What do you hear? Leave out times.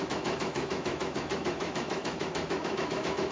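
CNY portable computerised embroidery machine stitching a design in rapid, steady needle strokes while the embroidery arm moves the hoop. It is a test run after repair, with the machine running on without the thread breaking or the machine stopping.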